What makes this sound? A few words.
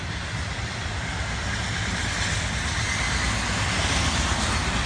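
freight train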